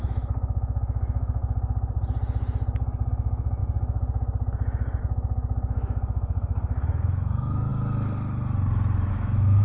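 Yamaha MT-15's single-cylinder engine idling with quick, even pulses, then revving up and pulling away about seven seconds in.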